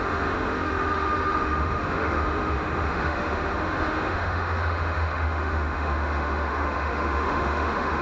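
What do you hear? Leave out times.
Go-kart engine running hard on track, seen from onboard.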